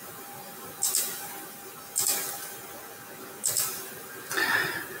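Computer mouse button clicking three times, each a quick double click, about a second or more apart, over faint room tone. A soft, brief rustle follows near the end.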